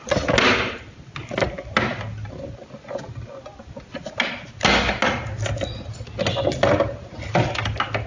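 Handling noise from moving and setting down a solar conversion kit unit: a string of sharp knocks and clacks, some close together, with rustling near the start.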